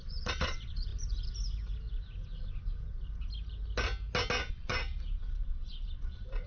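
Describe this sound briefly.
Great spotted woodpecker pecking at a feeder: sharp, irregularly spaced clinking knocks, some in quick runs of two or three, with birds chirping faintly in the background.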